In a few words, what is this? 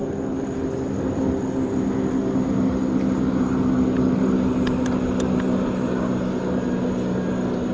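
engine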